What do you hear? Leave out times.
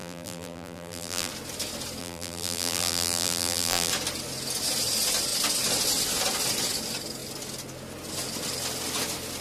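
Small tractor's engine running steadily while its rear-mounted mulcher chews through dry grass, brush and saplings, with irregular cracking and clattering of wood.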